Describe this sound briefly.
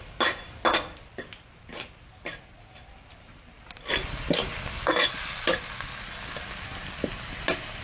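Meat frying in a wok, sizzling steadily while a metal spatula stirs and scrapes it, with sharp clinks of the spatula against the pan.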